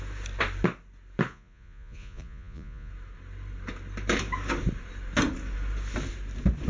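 A series of sharp knocks and clicks as a classic Alfa Romeo's door is opened and someone climbs into the driver's seat, over a low steady rumble that drops away for a couple of seconds.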